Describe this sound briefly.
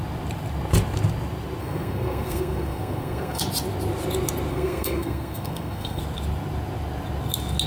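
Handling noise at a workbench: scattered small clicks and taps of plastic toy parts and wires being handled.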